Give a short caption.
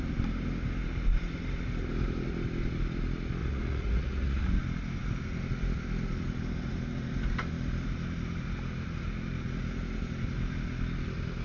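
Sport motorcycle engine idling steadily, with a few sharp clicks and knocks over it.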